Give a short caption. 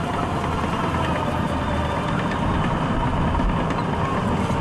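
Diesel engines of heavy earthmoving machinery running steadily, with small shifts in engine pitch.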